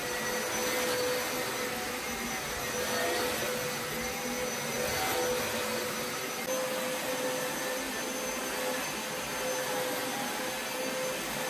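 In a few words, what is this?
carpet cleaner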